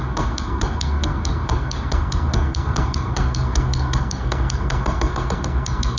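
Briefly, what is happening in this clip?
Small blue pool tiles tapped against each other in patterns.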